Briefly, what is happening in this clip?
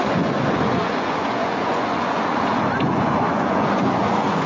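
Street traffic: passing motor vehicles over a steady hum of road noise, swelling as cars go by.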